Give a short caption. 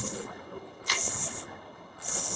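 Aerosol spray paint can fitted with a skinny cap, hissing in short bursts.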